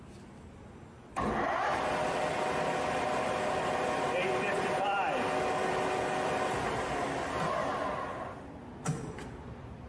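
Sharpe 1880CL 18-by-80-inch gap bed engine lathe starting up about a second in. Its geared headstock and three-jaw chuck run with a steady whine, then wind down and stop near the end, followed by a short knock.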